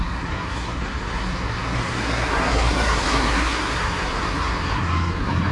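A car passing along the street, its tyre and engine noise growing louder toward the middle and then fading, over a steady low traffic rumble.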